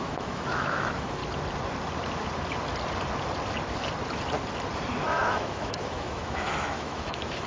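Soft, intermittent splashing of shallow pond water as a flock of snowy egrets, great egrets and white ibises wade and jab at catfish larvae, with a sharp click about half a second in.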